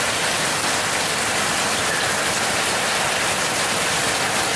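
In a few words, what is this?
rain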